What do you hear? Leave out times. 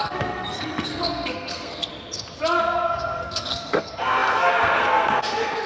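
Live basketball court sound in a near-empty hall: the ball bouncing on the hardwood floor, sneakers squeaking, and players calling out to each other.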